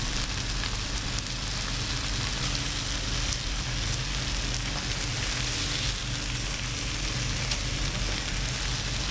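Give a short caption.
Gochujang-marinated pork belly sizzling on a foil-lined tray over a gas grill, stirred and scraped with a plastic ladle, over a steady low hum.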